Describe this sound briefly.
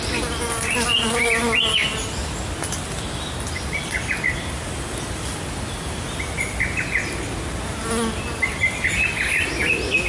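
Small songbirds singing, with several phrases of quickly repeated arching whistled notes.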